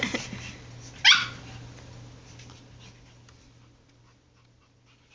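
Pug puppy barking during rough play, with a sharp, quick rising yelp about a second in, then fainter light clicks as it quiets down.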